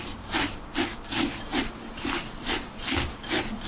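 A spatula stirring and scraping crushed biscuit and walnut crumbs around a glass bowl, in repeated gritty strokes a little over two a second.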